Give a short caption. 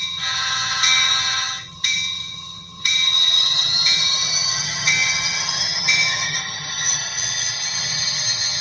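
Model diesel locomotive sound decoder in an HO-scale BNSF SD40.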